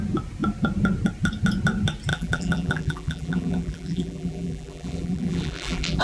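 Red wine being poured from a bottle into a stemmed glass: a faint, quick run of small glugs and splashes that stops about three seconds in.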